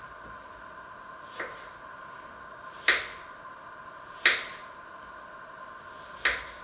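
A kitchen knife cutting through food and striking a wooden cutting board, four sharp knocks at uneven intervals, the middle two the loudest, over a faint steady hum.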